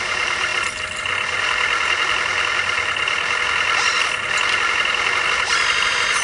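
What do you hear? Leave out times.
1/14-scale RC construction machines and trucks running: a steady whine of their electric drive motors and hydraulic pumps, dipping briefly in loudness a few times.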